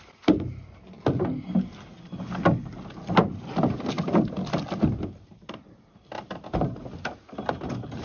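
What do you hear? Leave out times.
Irregular knocks and thuds of a Keewaydin 16 canoe being set down at the water's edge and loaded, with paddles and gear bumping against the hull.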